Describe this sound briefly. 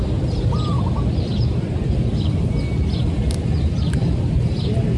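Birds calling.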